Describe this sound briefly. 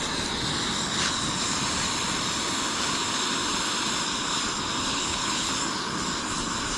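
Steady whine of a propeller-driven flying craft.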